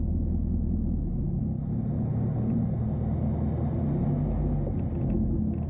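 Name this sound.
truck engine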